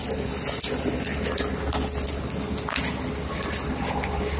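Handling noise as the phone rubs against a winter coat: irregular rustles and clicks of fabric on the microphone, the two sharpest about two and three seconds in, over a faint low rumble.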